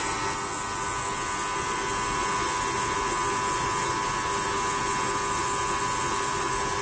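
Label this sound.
ultrasonic cleaner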